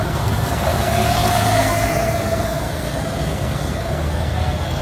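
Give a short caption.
Street traffic.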